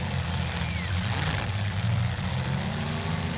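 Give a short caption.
Demolition derby cars' engines running in the arena, a steady low drone with revs rising and falling.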